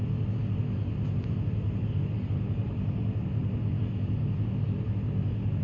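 Steady low rumble that keeps on evenly throughout.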